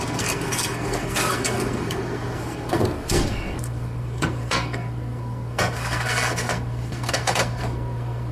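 Baking trays being handled at an oven: a few sharp clicks and knocks, the loudest about three seconds in, over a steady low hum that gets stronger about three and a half seconds in.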